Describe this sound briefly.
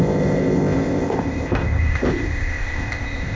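An S-Bahn train's sliding passenger door opening after its push button is pressed, over a steady high tone and the train's running noise. A few sharp clicks follow later, as people step out onto the platform.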